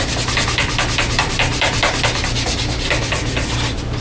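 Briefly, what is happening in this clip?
Sandpaper, 220 grit, rubbed by hand over a wooden gun stock in quick back-and-forth strokes, with a few short pauses. It is smoothing a glued break and its putty fill down flush with the wood.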